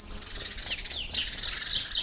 Sound effects > Animals
Subject : Sounds of birds (probably fighting/arguing?) Date YMD : 2025 04 27 15h Location : Gergueil France. Hardware : Zoom H5 stock XY capsule. Weather : Processing : Trimmed and Normalized in Audacity.